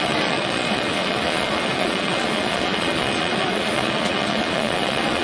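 Tupolev Tu-204 airliner cabin noise: a steady, even rush of jet engine and airflow noise heard from a window seat on descent.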